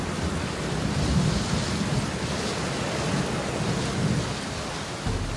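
Torrential rain pouring onto shallow water and wet sand, a steady hiss with a low rumble underneath. It drops away a little near the end.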